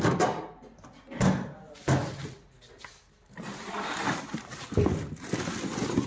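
A few knocks and handling noises, then rustling and crinkling of plastic wrap and cardboard as a wrapped part is pulled out of a parts box, from about halfway in to near the end.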